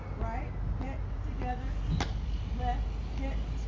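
A woman's voice making short, quiet vocal sounds while she walks through the dance steps, over a steady low rumble. A single sharp click comes about two seconds in.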